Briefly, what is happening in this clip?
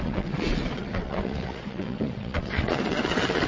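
Wind buffeting the microphone over sea water sloshing against the stern of an outboard boat, with a few sharp clicks.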